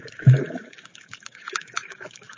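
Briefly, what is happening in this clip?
Water noise picked up by a camera held underwater: irregular gurgling and sloshing with scattered faint clicks.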